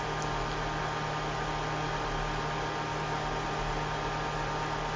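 Steady electrical hum with hiss: the recording's background noise, with no distinct event standing out.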